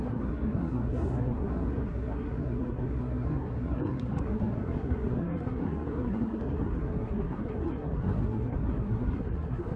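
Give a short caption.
A car driving, heard from inside the cabin: a steady engine and road rumble with most of its weight low down.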